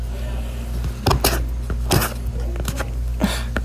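A scraping tool working stuck transfer-tape adhesive off a plastic Cricut StrongGrip cutting mat: about five short scrapes and clicks, starting a little over a second in, over a low steady hum.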